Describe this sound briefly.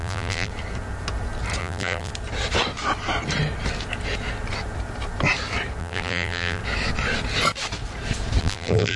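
Fast-forwarded bench-work sounds from soldering wires onto an amplifier's power-supply board: irregular short clicks and knocks from tools and handling, coming quickly one after another.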